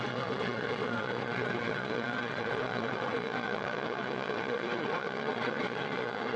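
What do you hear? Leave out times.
Galaxy radio's receiver hissing with static over a steady hum, with faint, garbled distant voices wavering through the noise.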